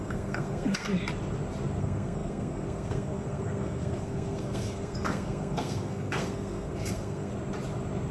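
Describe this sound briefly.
Steady background noise with a low hum, broken by a few light clicks and taps, one as a metal fork is put down beside the flaked boiled fish.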